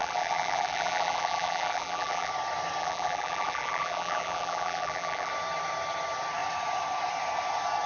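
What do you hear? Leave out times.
Handheld hair dryer running continuously, a rush of air with a steady whine in it, blowing onto a pug's coat to dry it after a bath.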